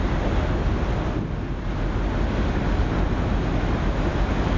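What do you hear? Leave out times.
Large car ferry under way: a steady drone of engines and machinery, with several steady hum tones over a rushing wash.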